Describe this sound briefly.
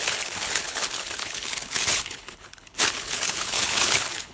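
Tissue paper and plastic wrapping crinkling and rustling in the hands as a hat is unwrapped.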